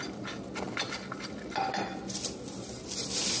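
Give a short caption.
Kitchen clatter: dishes, pans and cutlery being handled, clinking and knocking now and then.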